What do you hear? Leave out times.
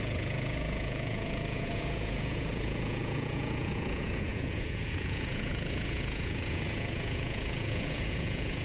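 Racing go-kart engine running hard at speed, its pitch rising and falling with the throttle, mixed with loud wind rush on the onboard camera microphone; another kart runs close ahead.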